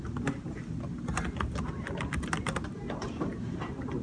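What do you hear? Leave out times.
Typing on a computer keyboard: irregular key clicks.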